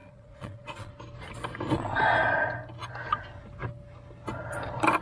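A woman's heavy breath out, about two seconds in, as she strains at a tight wiring connector under a car dashboard. Light plastic clicks and the rustle of the wiring harness being handled come and go around it.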